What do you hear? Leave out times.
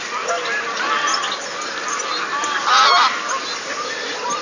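A flock of Canada and greylag geese honking and calling on and off.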